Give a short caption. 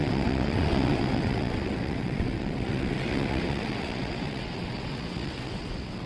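Ocean surf breaking and washing up a beach.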